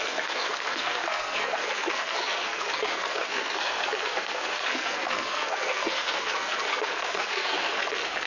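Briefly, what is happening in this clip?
Running water: a steady, even rush with fine splashes.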